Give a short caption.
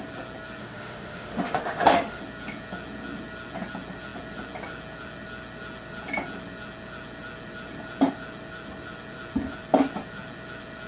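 Metal clinks and knocks of a wrench working a brass pipe fitting as it is tightened.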